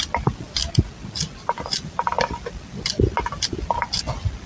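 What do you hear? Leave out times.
Knife cutting crisp green garlic stalks into short pieces by hand.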